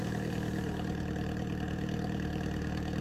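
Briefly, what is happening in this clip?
Peugeot 206 engine cold-started through a new Magnaflow exhaust.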